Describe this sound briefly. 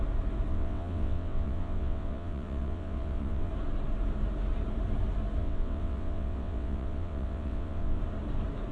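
Interior running noise of a Bombardier Innovia APM 100 rubber-tyred automated people mover cruising at steady speed: a loud, steady low rumble with a constant hum.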